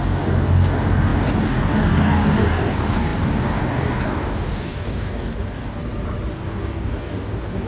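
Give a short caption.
Road traffic on a street close by.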